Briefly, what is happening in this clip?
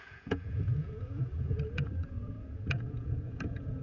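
Wind buffeting the microphone and tyre rumble from a moving bicycle, with scattered clicks and rattles from the bike over the road surface.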